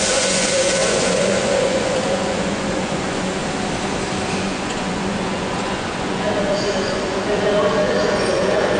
Soundscapes > Urban
WAITING ROOM (LOBBY)
Recording the waiting zone of the train station, where there are some seats and some people waiting to take his holes trains.
DIALYSOUNDS, PEOPLE, PUBLICADRESS, TRAIN